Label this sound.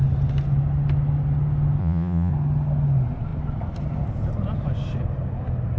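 motor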